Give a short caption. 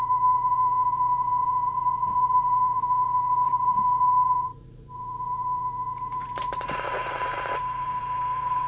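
A steady, single-pitched test tone from the President Walker ASC CB radio's speaker, demodulated from a signal generator's signal while an IF coil is tuned for maximum audio level.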